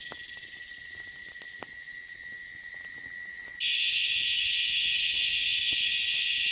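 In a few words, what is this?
cicada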